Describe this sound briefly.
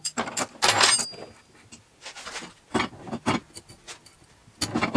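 Hand tools and steel parts clinking as a chain sprocket is fitted onto its wheel shaft.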